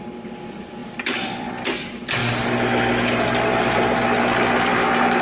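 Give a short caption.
Monarch 10EE lathe running with a steady mechanical hum.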